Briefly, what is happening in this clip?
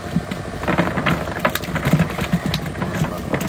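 Wet cast net shaken out over a crate: a rustle of mesh with many irregular taps and patters as the catch drops out into the crate.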